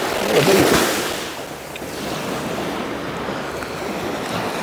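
Sea waves breaking and washing on the shore, with wind on the microphone; one wave swells loudest about a second in and then eases off.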